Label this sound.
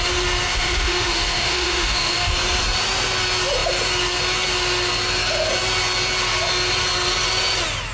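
hand mixer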